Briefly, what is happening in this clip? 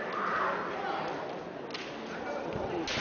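Kendo fencers' kiai.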